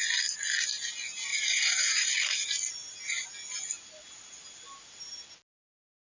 Foley Leaves dry crackle A-001
Dry leaves being crumbled up.
Leaves, Crackle, Break, Foley, Crumble